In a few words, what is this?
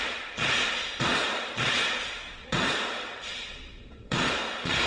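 rifle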